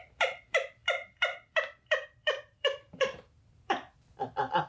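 A woman laughing hard: a long run of short, loud pulses at about three a second, then after a brief pause a quicker run of shorter pulses near the end.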